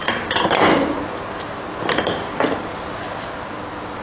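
Light clinks and taps of thin fluted metal tartlet moulds being handled and set down on a board, a few short knocks in the first second and a couple more about two seconds in.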